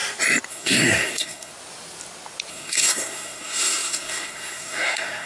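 Lighting a Trangia spirit burner by hand: a few sharp clicks and short scraping strikes, the last one just as a flame flares up near the end, with a man's short grunt about half a second in.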